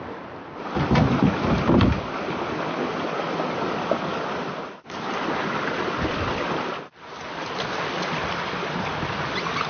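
Steady rush of water and wind on the microphone around a canoe being poled along a brook, with a few heavy knocks and bumps between one and two seconds in. The sound cuts off abruptly twice, about five and about seven seconds in.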